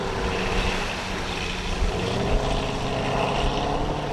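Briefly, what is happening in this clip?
High-performance speedboat's outboard engines running hard through rough swells, their pitch rising and falling as the throttle and load change, over the rush of spray and surf.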